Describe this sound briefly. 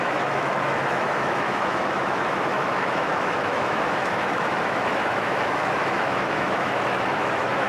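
Steady running of an idling truck engine, with people talking faintly behind it.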